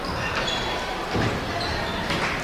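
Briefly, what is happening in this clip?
Gym sound of a basketball game in play.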